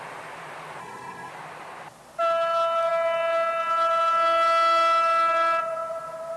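A diesel locomotive's horn, one long blast of about three and a half seconds, loud and steady, dying away at the end. Before it comes a couple of seconds of steady rushing noise.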